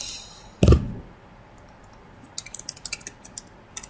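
Computer keyboard keys clicking quietly in an irregular run through the second half, after a single louder thump about a second in.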